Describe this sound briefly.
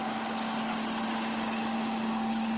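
Snowdon Mountain Railway diesel locomotive No. 11 running steadily as it pushes its passenger coach uphill on the rack line, the engine note growing louder as it draws near.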